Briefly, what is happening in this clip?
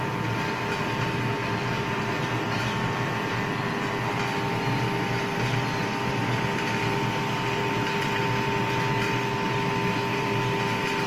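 Camphor tablet packaging machine running steadily: a continuous mechanical whirr and clatter with a few steady tones through it.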